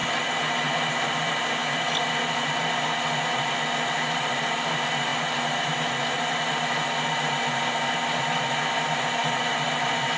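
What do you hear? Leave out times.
Metal-turning lathe running steadily, a constant whine made of several steady tones at once.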